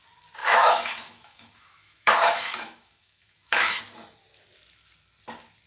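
Steel spatula stirring and tossing noodles and vegetables in a non-stick kadai while they fry. There are four strokes about a second and a half apart, each a sudden rush of scraping and sizzle that fades, and the last is small.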